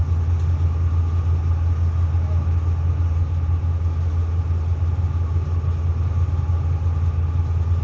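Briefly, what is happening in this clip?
A tugboat's diesel engines run steadily under way, heard inside the wheelhouse as a deep, even drone with a fainter steady higher hum above it.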